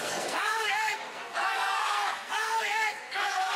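A group of performers chanting a slogan in unison in short rhythmic phrases, starting about half a second in after a murmur of crowd chatter.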